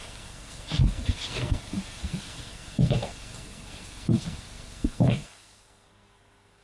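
Handling noise: soft, irregular thumps and rustles as a paperback book is held and the reader shifts on the couch, over a faint hiss. It cuts off to near silence about five seconds in.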